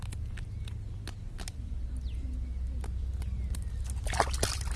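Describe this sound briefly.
Water sloshing and dripping in a metal pot as hands rub and wash pieces of cow leg, louder in three bouts.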